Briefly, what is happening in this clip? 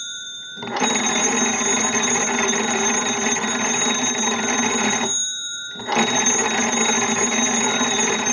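The original twin gong bells of a Western Electric 317 wooden wall crank telephone ringing as its hand-cranked magneto is turned.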